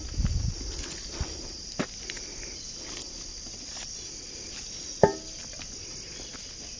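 Steady high chirring of insects, with footsteps on grass and a few short knocks, the sharpest about four and a half seconds in.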